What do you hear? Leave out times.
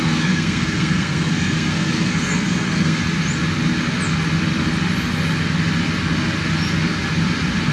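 Beechcraft King Air B200's twin Pratt & Whitney PT6A turboprops running at low power while taxiing: a steady, even drone with a low hum.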